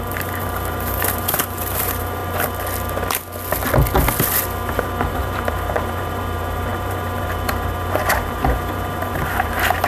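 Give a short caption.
A sealed cardboard box of hockey trading cards being opened and its packs pulled out by hand: scattered crinkles, taps and knocks.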